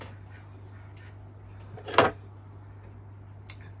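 Small clicks of bonsai tools and wire being handled, with one sharp, loud clack about two seconds in and a lighter click near the end, over a steady low hum.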